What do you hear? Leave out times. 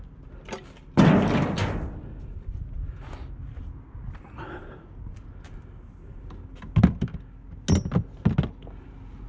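Metal and plastic clatter as an aluminum electric frying pan is broken apart by hand for scrap: irregular clinks, knocks and cracks.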